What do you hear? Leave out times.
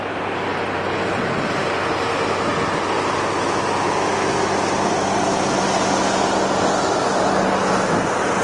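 Jet airliner engines running.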